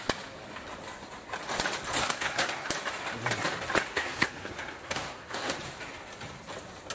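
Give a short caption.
Stiga Play Off 21 table hockey game in play: a continuous, irregular clatter of clicks and knocks as the control rods are pushed, pulled and twisted and the plastic players strike the puck and each other.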